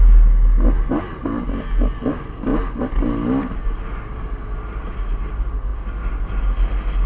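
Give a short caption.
Off-road dirt bike engine running under throttle while riding, with heavy wind rumble on the helmet-mounted microphone.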